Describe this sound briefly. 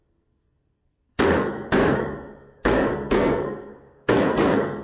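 Pistol shots fired in quick pairs, about thirty in all, in four strings separated by short pauses, each shot echoing in an indoor range.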